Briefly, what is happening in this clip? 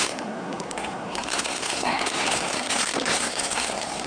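Clear plastic packaging bag crinkling as it is handled and turned over.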